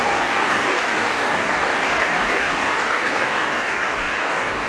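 Audience applauding steadily, tailing off slightly near the end.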